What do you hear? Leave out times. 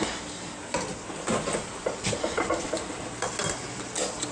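Scattered light knocks and clatters of a rice cooker's inner pot and lid being handled on a kitchen counter.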